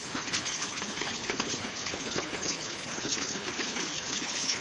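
Teams of horses drawing artillery field guns and limbers past: a steady, dense clatter of hooves and rattling carriage wheels.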